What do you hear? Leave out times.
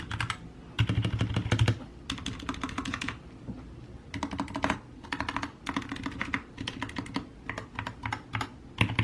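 Fast typing on a Gamdias Hermes E3 60% mechanical keyboard modded with pennies sealed in resin, foam, painter's tape on the PCB and lubed stabilizers, a steady stream of key clacks picked up by a camera's built-in microphone.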